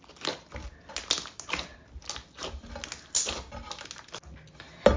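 Thick, clear slime packed with jelly cubes being squished by hand, giving irregular wet clicks and pops as air bubbles in it are squeezed out.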